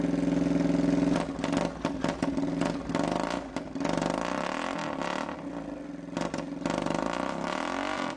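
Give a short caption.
Straight-piped 110cc Chinese quad's single-cylinder four-stroke engine revving under heavy load in thick mud.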